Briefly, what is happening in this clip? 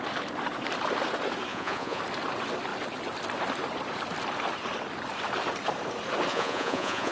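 Labrador retriever swimming through pond water: continuous splashing and sloshing, with many small crackling splashes.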